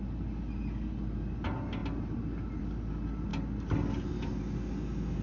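A handful of short metal clicks and taps as the inserted teeth on a large circular sawmill blade are worked with a bit wrench, the loudest about three and a half seconds in, over a steady low hum.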